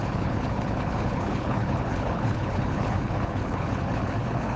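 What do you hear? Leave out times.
Semi tractor's diesel engine idling steadily, with the trailer's aluminum dump bed raised on its hydraulic hoist.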